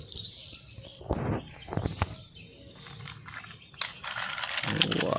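Clicks and knocks of a die-cast metal toy truck being handled and pulled back on a concrete ledge, with a quick run of clicks and then a rising whine near the end.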